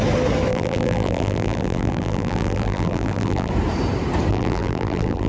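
A train of new R211A subway cars being towed past on elevated track, steel wheels rolling with a steady rumble and clacking over rail joints. The towing work locomotive's engine hum fades out about a second in.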